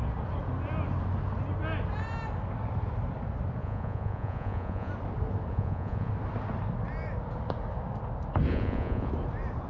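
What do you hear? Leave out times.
Players shouting and calling out across an outdoor softball field over a steady low background rumble. Now and then there is a sharp knock.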